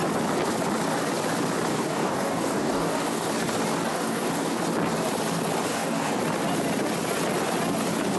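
A loud, steady engine drone with voices under it.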